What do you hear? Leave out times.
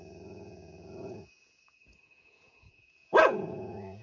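A dog barking in sharp, separate barks.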